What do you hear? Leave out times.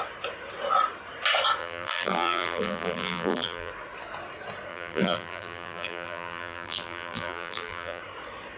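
A steel spoon stirring and knocking against a stainless steel pot of milk curdled into paneer curds and whey: irregular metallic clinks and scrapes.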